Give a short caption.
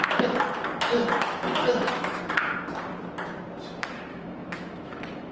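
Table tennis balls clicking off bats and the table in a multi-ball drill: balls fed in quick succession and struck back.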